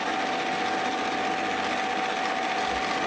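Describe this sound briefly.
Super 8 film projector running steadily: an even mechanical whirr with a constant tone.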